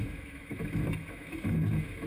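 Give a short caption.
Sailboat beating through chop: a steady rush of water along the hull, broken by irregular low thumps as the hull meets the waves.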